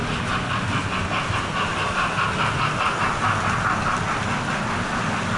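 Model train running on the layout's track: a fast, even clicking of wheels over rail joints over a steady low hum, loudest about two and a half to three and a half seconds in as the coaches pass close by.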